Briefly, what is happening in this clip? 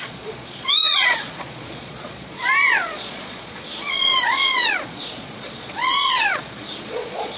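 Young kittens mewing over and over.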